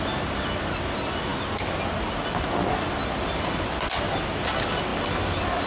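A few faint clicks and taps of metal spoons against jars as coconut oil and baking soda are scooped. The loudest comes about three and a half seconds in.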